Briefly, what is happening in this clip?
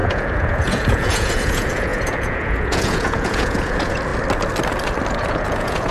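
Small geared electric motor of a miniature DIY machine running steadily.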